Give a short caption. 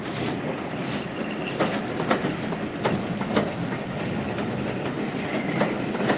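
Steam locomotive Normandy, an LSWR B4 0-4-0 tank engine, working a train.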